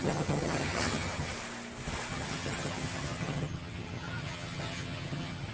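Wind buffeting the phone's microphone over water rushing past a moving boat, with the boat's engine running steadily underneath. The engine's low hum stands out more clearly in the second half, once the wind noise eases.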